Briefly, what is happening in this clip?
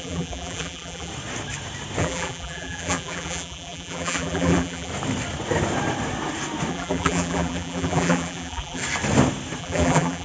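Woven plastic sack rustling and crinkling as its gathered mouth is worked and closed by hand with twine.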